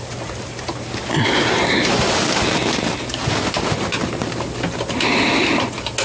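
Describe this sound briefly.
Scattered light metallic clicks and knocks as a loosened power steering pump is worked free from its engine mounting bracket by hand.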